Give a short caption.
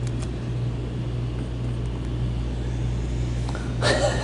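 Steady low electrical hum.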